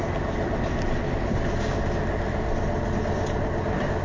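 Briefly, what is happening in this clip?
Mercedes-Benz Citaro city bus engine idling steadily while the bus stands still, with a few sharp knocks.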